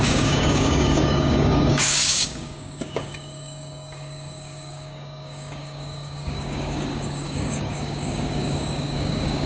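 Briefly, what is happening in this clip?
Extrusion blow molding machine running through a molding cycle: a steady low hum with high whining tones under a rushing noise that swells to a loud hiss.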